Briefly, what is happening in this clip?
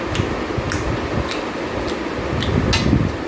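A person chewing fried chicken and rice close to the microphone.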